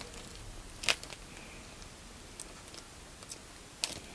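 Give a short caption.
Light handling noises as window-tint film and tools are worked by hand.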